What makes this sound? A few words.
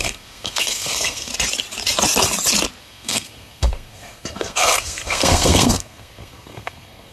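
paper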